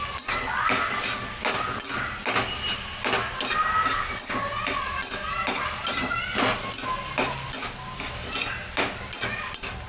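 Metal spatula stirring and scraping mashed eggplant bharta around a metal kadai, clinking against the pan about once or twice a second with short scraping squeaks, over a low sizzle of the food frying in oil.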